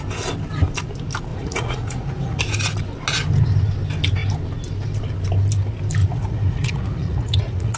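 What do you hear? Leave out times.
Metal spoon scraping and clicking against a ceramic plate as it cuts through and scoops up pieces of a soft omelette, in scattered short strokes over a steady low hum.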